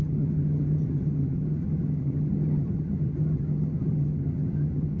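Steady low roar of a Boeing 737-800's CFM56-7B jet engines and rushing air, heard inside the cabin during the climb just after takeoff.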